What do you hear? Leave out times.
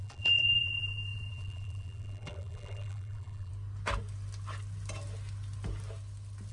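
Flatbread frying in a nonstick pan with a faint sizzle, handled with a spatula and turned over.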